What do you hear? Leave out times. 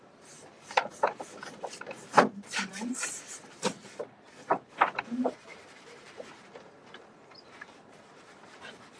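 Paintbrush strokes on canvas.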